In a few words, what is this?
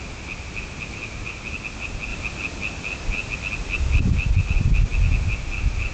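night chorus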